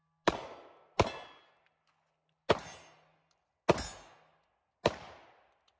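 Six shots from a Tisas 1911 Carry DS double-stack 9mm pistol, fired at an unhurried, uneven pace, each shot dying away over about half a second.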